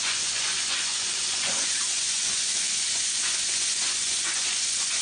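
Breaded spot fish frying in hot oil in a stainless sauté pan: a steady sizzle with a few scattered crackles, the fish just turned partway through frying.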